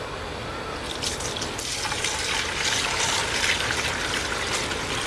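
Brewed compost tea poured from a plastic bucket into the neck of a plastic one-gallon pump sprayer: a steady splashing trickle that starts about a second in and grows fuller about half a second later.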